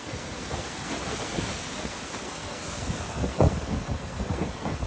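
Wind buffeting the microphone: a steady rush with low rumbling gusts, the loudest about three and a half seconds in and again near the end.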